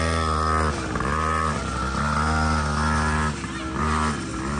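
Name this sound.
pocket bike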